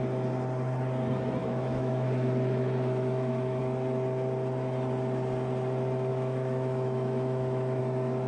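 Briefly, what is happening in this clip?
Handheld Stihl two-stroke leaf blower running steadily at a constant speed, with no rise or fall in pitch.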